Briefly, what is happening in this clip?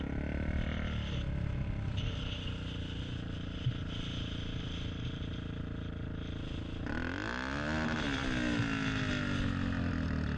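Dirt bike engine heard from the rider's helmet while riding, revving up and down in pitch.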